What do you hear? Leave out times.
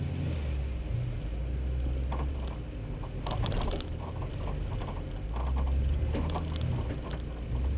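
Off-road four-wheel drive's engine working at low speed up a rocky track, its note rising and falling with the throttle.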